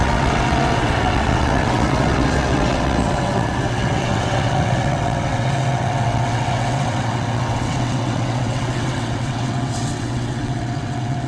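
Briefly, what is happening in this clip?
Metra push-pull commuter train passing at speed.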